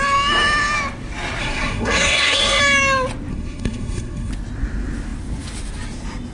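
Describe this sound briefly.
Stray cat meowing.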